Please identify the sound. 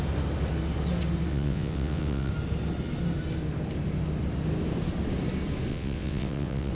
Soundscapes > Urban
AMBSea-Summer Condo Construction on the Beach, Waves, Seagulls, 730AM QCF Gulf Shores Alabama Zoom H3VR
Nearby Construction Site at the Beach. A large condo being built alongside the public beach in Gulf Shores, Alabama, 7:00 AM. Surf, waves, wind, construction